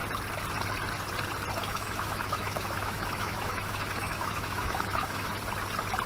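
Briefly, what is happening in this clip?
Steady trickling and splashing of a small garden koi pond's waterfall pouring into the pond, with a low steady hum underneath.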